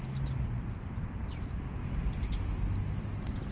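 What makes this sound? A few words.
birds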